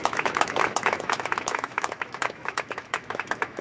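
Crowd of campers applauding. The clapping is dense at first, then thins out to scattered claps and stops near the end.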